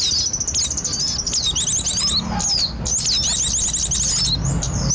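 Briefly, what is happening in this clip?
Dense, rapid chirping and twittering of many small songbirds, high-pitched and continuous, from a bird-lure recording played to draw small birds in.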